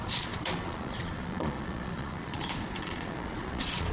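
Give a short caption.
A hand ratchet wrench clicking as it turns the throttle body's mounting bolts on a Ford Duratec-HE engine.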